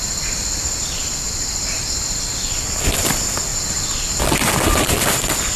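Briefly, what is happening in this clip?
Wings of red junglefowl roosters flapping as a wild rooster fights the decoy rooster.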